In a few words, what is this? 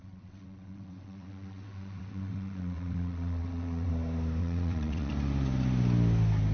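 car engine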